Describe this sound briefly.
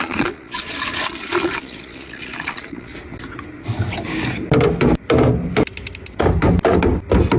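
Liquid being poured into a ribbed glass carafe, a steady rushing fill.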